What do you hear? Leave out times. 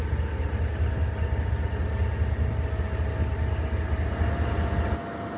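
An idling engine.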